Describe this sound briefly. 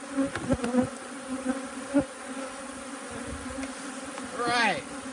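Honeybees buzzing around opened hives.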